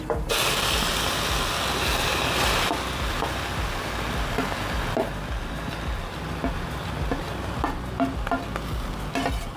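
Grated potato dropped into hot oil in a kadai, setting off a loud sizzle about half a second in that eases to a steadier, softer sizzle after a couple of seconds. A steel spoon scrapes and taps against the steel bowl a dozen or so times as the last shreds are knocked into the pan.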